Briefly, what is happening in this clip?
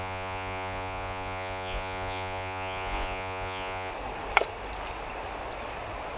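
Steady high-pitched insect drone over a broad background hiss.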